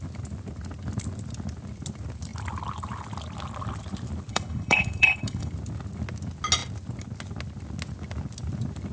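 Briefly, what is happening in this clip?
Ambience mix of a crackling fire, a steady low rumble with scattered pops, and occasional clinks of crockery and cutlery.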